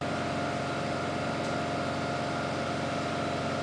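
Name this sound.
machine hum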